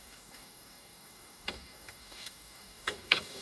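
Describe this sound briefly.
Green bamboo poles being handled and lashed together with thin strips to make a floor: scattered light knocks, clicks and rustling, with a few sharp knocks.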